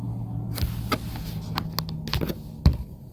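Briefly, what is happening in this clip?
Several sharp clicks and taps over a low steady hum.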